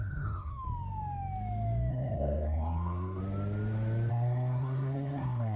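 Fire truck siren: a long tone sliding slowly down, then sweeping back up about two and a half seconds in and breaking into a string of quick rising whoops near the end, over the truck's engine running.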